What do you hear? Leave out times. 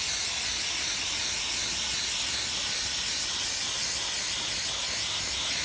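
DOFF superheated steam cleaner's lance jetting steam against algae- and moss-covered brickwork, a steady, loud hiss.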